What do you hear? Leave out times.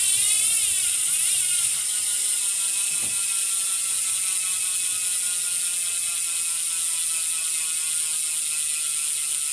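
Stan's NoTubes NEO rear hub freewheeling on a coasting bicycle wheel: its freehub ratchet clicks in a fast, even buzz that slowly drops in pitch as the wheel slows.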